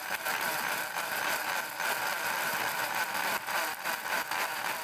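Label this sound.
blender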